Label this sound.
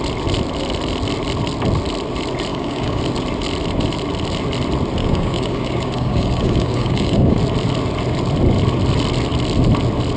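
bicycle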